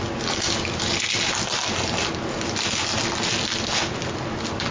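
Plastic wrapping being torn open and crumpled off a sealed deck of trading cards: a series of crinkles and crackly rustles in clusters over about four seconds.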